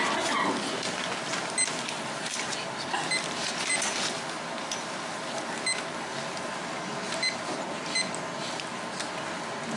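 Applause dying away in the first second, then the steady room tone of a quiet audience hall, with a faint hum and scattered small clicks and rustles.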